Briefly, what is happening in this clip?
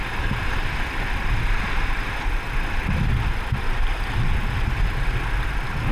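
Rushing whitewater around an oar-rowed river raft running a rapid, a steady wash of water noise with wind rumbling on the microphone.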